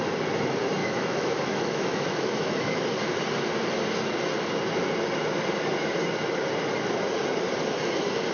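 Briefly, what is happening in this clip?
Freight train of enclosed car-carrier wagons rolling past close by: loud, steady wheel-on-rail noise.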